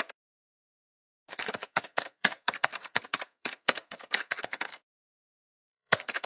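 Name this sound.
typing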